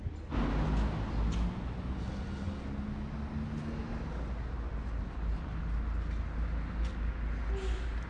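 A motor vehicle's engine running close by, coming in suddenly about half a second in, over steady street traffic noise.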